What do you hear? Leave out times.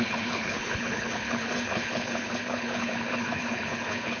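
Electric meat grinder motor running steadily with a constant hum, crunching mini Oreo cookies through its grinding plate.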